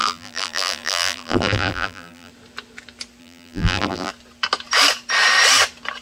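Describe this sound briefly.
Workbench handling sounds: clicks and knocks of a kydex holster shell and small screws and posts being picked up and set down.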